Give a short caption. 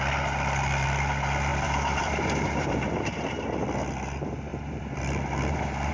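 Komatsu crawler bulldozer's diesel engine running steadily as the dozer pushes and spreads dirt with its blade.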